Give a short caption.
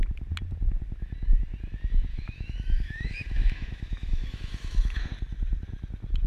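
Electric motor and drivetrain whine of an Axial Yeti XL radio-controlled truck.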